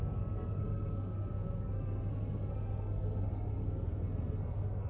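Helicopter engine and rotor running steadily, heard from inside the cabin: a loud, deep drone with a steady high whine over it.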